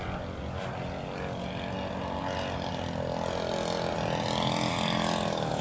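The 50cc CRRC GF50i single-cylinder two-stroke gasoline engine of a giant-scale RC model plane running in flight. Its engine note rises and then falls in pitch.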